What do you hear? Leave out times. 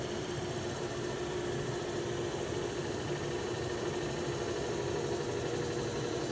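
Wood lathe running, a steady motor hum with one constant tone over an even hiss.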